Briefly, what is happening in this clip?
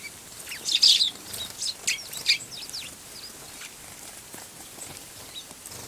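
Tree sparrows chirping.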